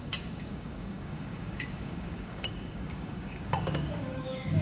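Cutlery clinking against plates and glassware during a meal: about five separate sharp clinks, some with a brief high ring, over low room noise.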